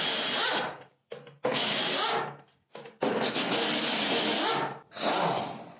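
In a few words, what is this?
power tool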